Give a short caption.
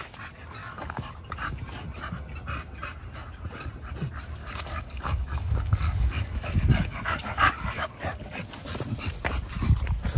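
American Bully dog panting, with scuffling and knocking from movement throughout.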